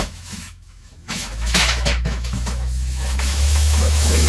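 Large corrugated cardboard shipping box being handled and its flaps pulled open: a few knocks at first, then from about a second and a half in a steady scraping and rubbing of cardboard with a low rumble, which stops suddenly near the end.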